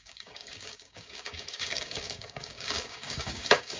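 Foil trading-card pack wrappers and cards being handled, crinkling and rustling, with a sharp snap near the end.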